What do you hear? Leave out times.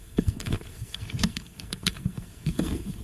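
A cat nuzzling and rubbing right against the camera.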